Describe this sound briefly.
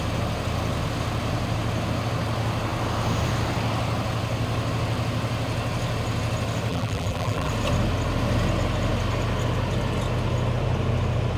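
Diesel engine of a tracked rice combine harvester running steadily.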